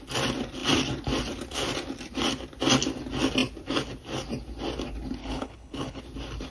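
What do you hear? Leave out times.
Close-up ASMR crunching of humidifier freezer frost being bitten and chewed: a dense run of crisp, crackly bites, with a few sharper single cracks later on.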